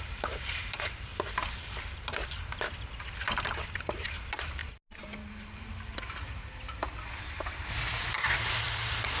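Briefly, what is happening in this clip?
Frog pieces sizzling as they are stir-fried in a metal wok, with a wooden spatula scraping and knocking against the pan in quick strokes.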